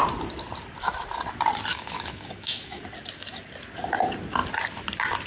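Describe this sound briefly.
A pit bull chewing and biting on a toothbrush and fingers while its teeth are brushed: faint, irregular clicks and crunches of teeth on the brush, with a few sharper clicks.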